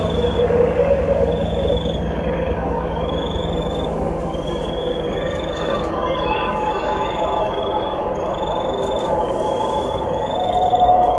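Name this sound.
helicopter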